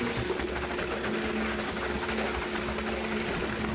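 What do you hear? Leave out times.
Concrete pump truck running while concrete pours from the pump hose.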